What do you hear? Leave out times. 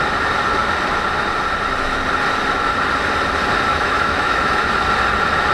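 Riding noise from a Honda MSX125: its 125 cc single-cylinder engine running at a steady pace, mixed with wind rush on the camera microphone.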